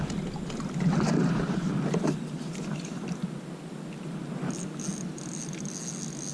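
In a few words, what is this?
kayak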